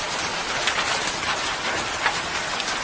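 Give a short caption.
Rain falling steadily: an even hiss with scattered sharper drop splashes.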